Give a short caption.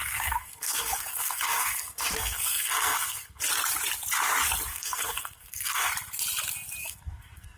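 Hands splashing and squelching in shallow muddy water, in quick irregular bursts, as they grope through the mud for fish.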